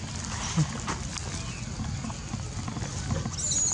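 Young long-tailed macaque giving a brief high-pitched squeal near the end, over steady outdoor background noise with a few faint clicks.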